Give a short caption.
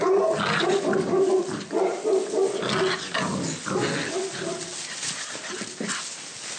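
Six-week-old Tibetan mastiff puppies growling and yapping as they play-fight.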